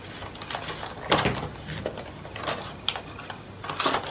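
Plastic laptop casing being handled and turned over on a table: a string of light knocks, clicks and rustles, the strongest about one and a half seconds in and again about four seconds in.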